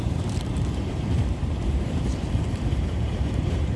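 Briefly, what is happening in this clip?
Steady low rumble of road and engine noise heard inside the cabin of a car moving at highway speed.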